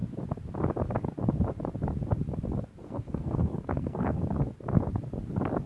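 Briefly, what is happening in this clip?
Wind buffeting the camera's microphone, an uneven rumble that gusts up and down.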